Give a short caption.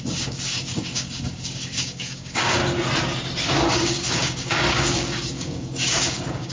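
Muffled kitchen clatter.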